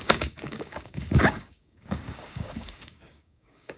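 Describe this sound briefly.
A knife cutting and scraping along packing tape on a cardboard box, with irregular scrapes and taps as the box is handled and turned.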